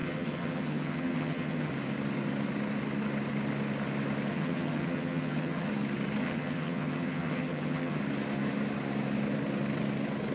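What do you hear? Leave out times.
Twin-turbine Agusta A109 helicopter running: a steady rotor hum with a high turbine whine over a broad rush of noise.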